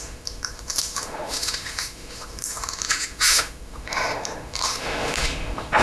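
Paper sheets rustling and crinkling as a handwritten page is lifted off and moved aside, with a louder crinkle about five and a half seconds in.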